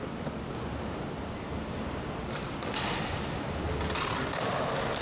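Skateboard wheels rolling on concrete pavement, the rolling noise growing louder about two and a half seconds in, with a single sharp clack near the end.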